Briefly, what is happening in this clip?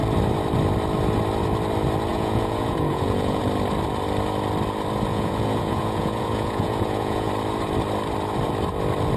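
Honda CRF450R dirt bike's single-cylinder four-stroke engine running hard under way, loud and steady.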